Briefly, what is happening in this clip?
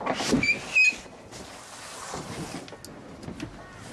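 Kayak-fishing gear being handled and loaded in the back of a car.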